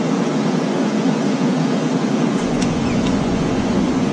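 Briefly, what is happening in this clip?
TIG welding arc buzzing steadily while a seam is run on aluminum diamond plate, the hand-fed filler rod going into the puddle.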